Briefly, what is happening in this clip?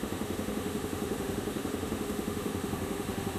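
A steady engine-like machine hum.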